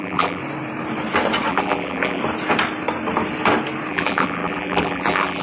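Metal spoon clinking and scraping against a stainless steel pot as chunks of marinated goat meat are stirred to brown, irregular knocks about twice a second over a faint steady hum.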